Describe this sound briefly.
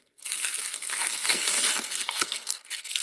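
Crinkly wrapping around a toy doll's accessories being handled and pulled open.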